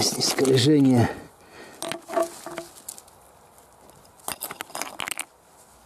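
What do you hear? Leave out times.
Lumps of quartz being turned over and shifted by a gloved hand: a string of short, separate scrapes, rustles and knocks of stone against stone and gravel.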